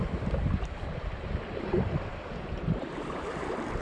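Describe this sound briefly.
Strong wind buffeting the microphone in uneven gusts, over small waves washing against shoreline rocks.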